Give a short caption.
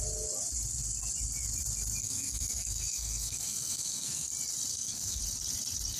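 Steady high-pitched shrill hiss of a night insect chorus, with an uneven low rumble on the microphone underneath.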